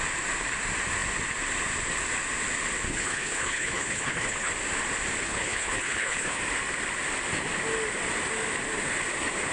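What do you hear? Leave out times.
River rapids rushing steadily around an inflatable raft.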